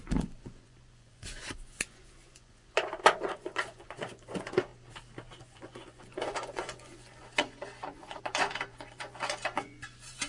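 Screwdriver and hands working the screw and metal access cover over a water heater's element: scattered clicks, scrapes and rattles over a steady low hum. It cuts off suddenly about a second before the end.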